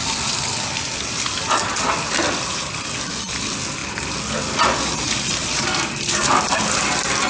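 Garden hose spraying a steady hissing stream of water onto an outdoor air-conditioner condenser unit and the ground beside it.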